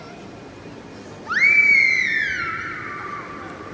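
A single loud, high-pitched squeal starts suddenly about one and a half seconds in, then slowly sinks in pitch over about two seconds, echoing on in the large domed hall.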